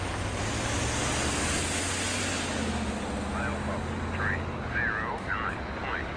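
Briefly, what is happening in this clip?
A road vehicle driving past.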